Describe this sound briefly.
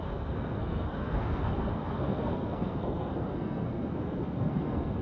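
Airflow of paragliding flight buffeting the camera's microphone.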